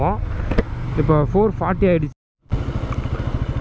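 Motorcycle engine running while riding, a steady low drone under a man's talk. The sound drops out completely for about a third of a second just past the middle, then comes back with the engine as an even, rapid low pulsing.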